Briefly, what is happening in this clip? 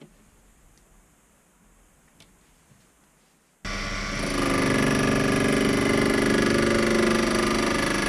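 A few light clicks of a chuck key and handling.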